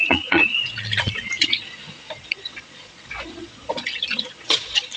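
A pestle knocking and pressing against a ridged earthenware grinding bowl as fufu dough is mashed, with soft squishing of the dough; sharp knocks in the first second and a half. Near the end, a bowl is dipped into a basin of water.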